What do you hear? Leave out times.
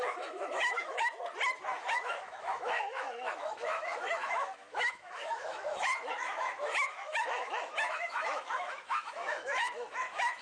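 Several dogs barking and yelping at once. A couple of single sharp barks come first.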